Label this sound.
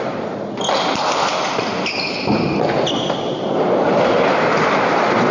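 pelota ball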